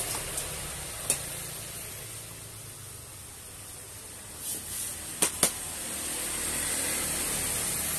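Vinyl seat cover being stretched and rubbed by hand over a motorcycle seat's foam, a rustling that swells and fades. Sharp clicks come once about a second in and twice in quick succession past the middle, over a steady low background hum.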